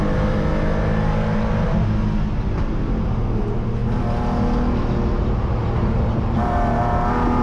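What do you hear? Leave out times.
Spec3 BMW E36 race car's straight-six engine heard from inside its stripped, caged cabin, running hard on track. Its pitch climbs and drops repeatedly, breaking off at several gear changes as the car accelerates and brakes through corners.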